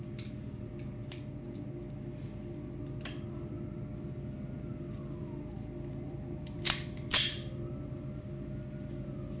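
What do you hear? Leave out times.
A steady low ambient hum with a faint tone that slowly rises and falls. Scattered faint clicks sound over it.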